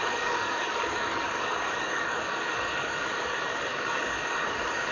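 TOS FA4V vertical milling machine spindle running free at its top speed of 1400 rpm, not cutting. A steady mechanical whir with a steady high whine through it.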